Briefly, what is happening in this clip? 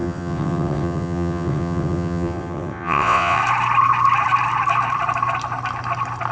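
Keurig single-serve coffee maker brewing.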